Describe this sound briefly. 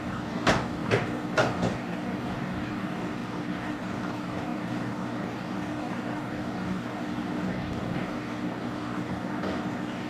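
Aquarium pump and filter running: a steady hum under the sound of moving water.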